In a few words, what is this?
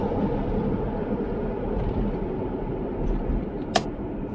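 car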